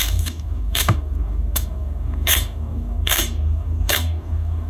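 A thin stick scraped across the scales of a pinecone like a guiro, in short scraping strokes about once every 0.8 seconds, six or so in all.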